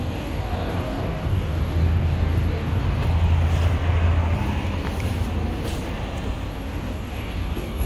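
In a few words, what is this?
vehicle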